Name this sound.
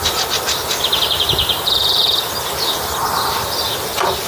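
bird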